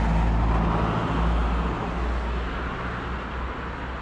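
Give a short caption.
A car driving past on the street.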